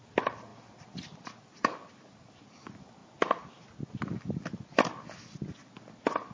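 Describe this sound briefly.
A tennis ball hit with a racket against a practice backboard over and over.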